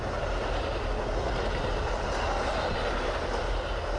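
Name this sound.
train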